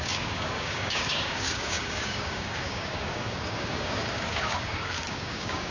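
Busy street-market ambience: a steady low rumble of motorbike engines and traffic with background voices, and a few short crackles as a plastic food bag is handled.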